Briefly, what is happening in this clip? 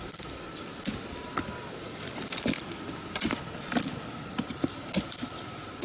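Large knife chopping freshly dug cassava roots off their stems.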